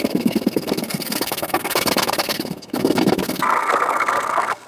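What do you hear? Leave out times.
Sanding sponge scrubbing an amber stone in fast back-and-forth strokes right at the microphone.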